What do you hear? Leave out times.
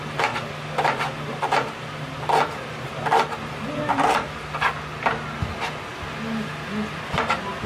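Chef's knife slicing red onion on a plastic cutting board.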